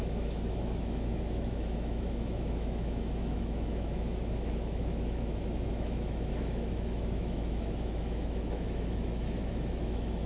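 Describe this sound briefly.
Interior of a city bus, probably a double-decker.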